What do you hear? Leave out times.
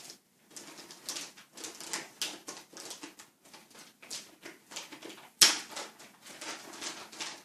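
Clear plastic wrapping around a NAS unit crinkling and rustling as hands rub and handle it, in many short crackles.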